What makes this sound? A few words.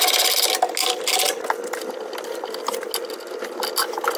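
ratchet wrench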